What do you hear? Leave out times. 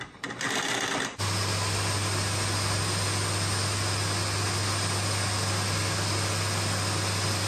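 Philips canister vacuum cleaner's power cord pulled out of its reel in about six rattling pulls.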